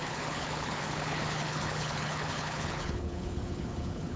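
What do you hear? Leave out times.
Suction hopper dredger's large pumps running: a steady loud rush of noise over a low hum.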